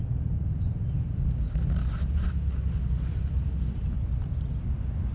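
Steady low rumble of a vehicle driving, engine and road noise with no sharp events.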